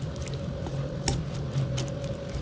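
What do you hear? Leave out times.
Wooden chopsticks tossing salad in a bowl: a handful of sharp clicks and taps of the sticks against the bowl.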